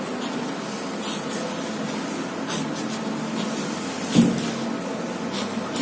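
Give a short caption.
Pencil strokes scratching on paper as lines are drawn, short strokes at irregular intervals over a steady low hum.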